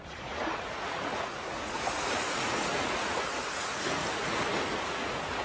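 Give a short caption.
Sea surf.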